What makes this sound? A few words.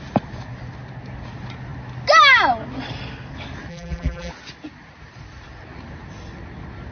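child voice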